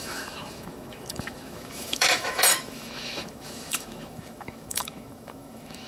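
Forks clinking and scraping against a cast-iron pan while people eat. There is a loud cluster of clicks a little over two seconds in, then a few single clicks.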